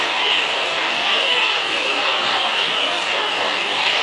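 Steady shopping-mall din: a constant hiss-like wash of background noise with faint voices of people nearby mixed in.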